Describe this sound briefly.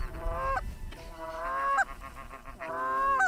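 Snow goose calls: about five high honks, each rising in pitch and breaking off short.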